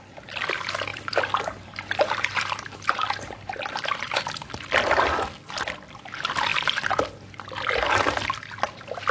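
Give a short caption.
Hands kneading and squeezing wet sand-cement slurry in water in a basin.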